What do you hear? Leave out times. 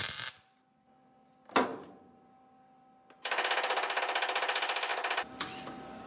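MIG welder laying tack welds on thin sheet steel, joining a replacement lower hinge pillar to a 1965 VW Beetle body. About six crackling, sputtering bursts.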